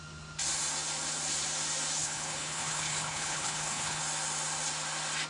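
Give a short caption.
Wire-feed (MIG) welder laying weld on a steel fender patch panel.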